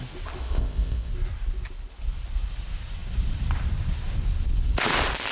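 A Lesli Mine Kingz firework mine fires with a sharp bang about four and a half seconds in, followed by about a second of dense, fading noise as its stars burst.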